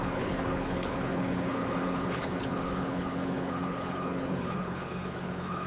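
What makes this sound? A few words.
reversing alarm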